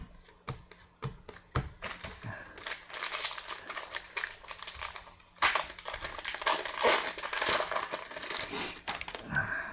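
Trading cards set down on a pile with a few sharp taps, then a card pack's wrapper crinkling and crackling as it is torn open, loudest in the last few seconds.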